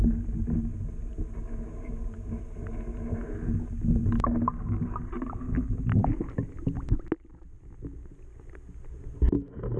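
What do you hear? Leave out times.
Underwater sound through a submerged GoPro Hero 4 Session: a low rumble of water noise with a steady hum and scattered clicks and knocks.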